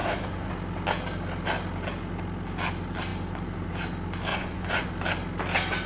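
Tip of a welding rod scratching and scraping slag off a pipe weld bead, an irregular run of short scrapes and clicks. Under it runs the steady hum of an engine-driven welding machine, a Lincoln SAE 300.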